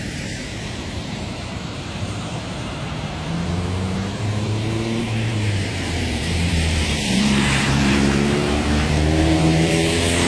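City street traffic: a steady rumble of vehicles, with a large engine such as a bus's coming in about a third of the way through and rising in pitch as it accelerates near the end.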